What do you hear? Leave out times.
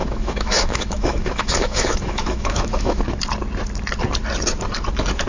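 A person chewing and biting food close to the microphone, with many irregular wet mouth clicks and crunches.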